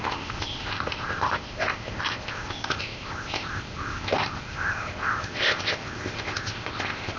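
A dog chewing and mouthing a soft, ripe papaya: irregular wet smacking and clicking of its jaws, several a second.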